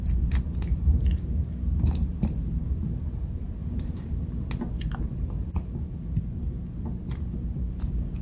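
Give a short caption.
Small, irregular metal clicks and scrapes of a precision screwdriver working at the brass cylinder of a Yale Y90S padlock as it is taken apart, with a low steady rumble underneath.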